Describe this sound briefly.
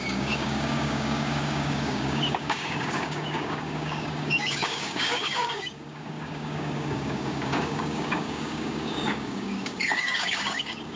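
Caterpillar 320C tracked excavator at work: its diesel engine runs under changing hydraulic load, its note stepping up and down, with squealing and clanking from the steel tracks and scattered cracks as brush and branches break.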